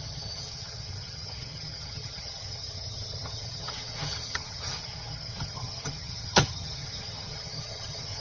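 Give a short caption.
Steady chorus of insects, a continuous high-pitched trill, with a few sharp clicks.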